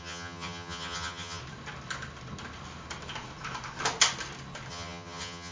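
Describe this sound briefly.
Peeled willow rods rustling and clicking against one another and against the stakes as they are woven by hand in a rope weave.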